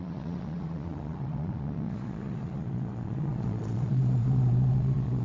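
Lamborghini Huracán Performante Spyder's naturally aspirated V10 running at low revs as the car pulls away, a steady low exhaust note that swells to its loudest about three and a half to four and a half seconds in, then eases a little.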